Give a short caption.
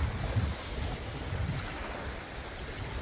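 Wind buffeting the microphone: a gusty, uneven rumble with a steady hiss of open-air noise behind it.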